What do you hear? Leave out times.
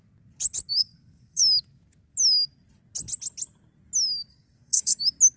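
Caged sunbird (kolibri daun) singing: a fast, continuous run of high, thin, downslurred chirps broken up by quick clusters of rapid repeated notes.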